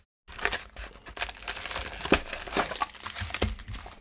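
A small cardboard box of trading-card packs being torn open and handled, with crackly crinkling of packaging and frequent small clicks and scrapes. The sound drops out briefly just after the start.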